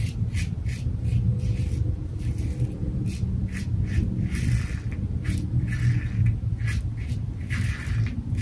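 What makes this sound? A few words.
safety razor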